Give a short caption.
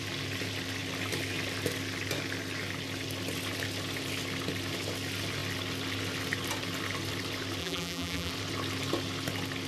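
Pork belly cubes frying in hot oil in a stainless steel pot: a steady sizzle with fine crackling pops throughout. A steady low hum runs underneath.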